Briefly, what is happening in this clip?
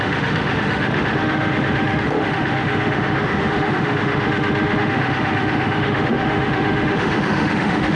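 Kioti CK3510SE subcompact tractor's three-cylinder diesel engine running steadily at a low, even speed.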